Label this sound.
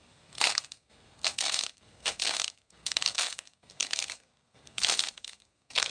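crushed crumbly object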